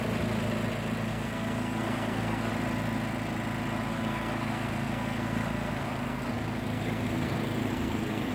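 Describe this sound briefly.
John Deere lawn tractor's small engine running steadily under way.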